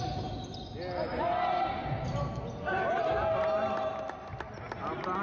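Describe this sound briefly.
Indoor basketball scrimmage in an echoing gym: the ball bouncing on the hardwood court and players' voices calling out.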